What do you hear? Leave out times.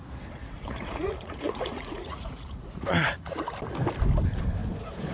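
Water sloshing and wind on the microphone as a hooked bass is reeled to the boat and splashes at the surface.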